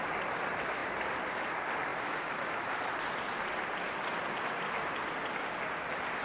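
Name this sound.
audience applause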